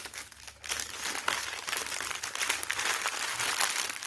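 Paper wrapper crinkling and rustling as it is handled, a dense run of fine crackles.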